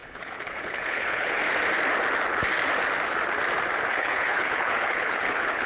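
Large crowd applauding in response to a speech, swelling up about half a second in and easing off near the end, heard on a 1942 recording.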